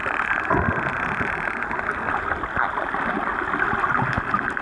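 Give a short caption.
A pod of dolphins heard underwater: dense, rapid clicking and crackling chatter, with many sharp clicks standing out, heard through an underwater camera's housing.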